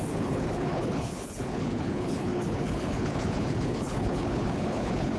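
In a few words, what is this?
freight train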